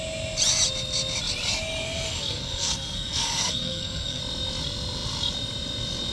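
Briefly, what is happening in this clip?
Hydraulic pump of a 1/12-scale metal RC excavator whining steadily as the boom, arm and bucket work.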